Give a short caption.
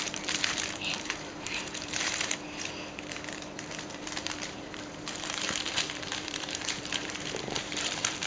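Soft fabric crinkle toy crinkling and rustling in irregular bursts as a baby grabs and pulls at it.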